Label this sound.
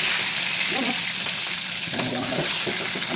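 frying fish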